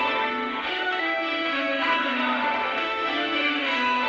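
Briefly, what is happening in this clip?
Church tower bells rung in changes: a full peal, each sequence stepping down in pitch bell by bell and repeating over and over, loud and steady.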